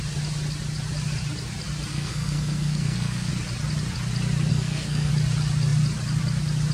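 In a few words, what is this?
engine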